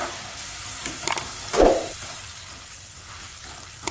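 Wire-mesh skimmer clinking against a frying pan as fried okra is scooped out of hot oil, over the faint hiss of the oil. A pair of clicks comes just over a second in, then one louder knock, and another pair of clicks near the end.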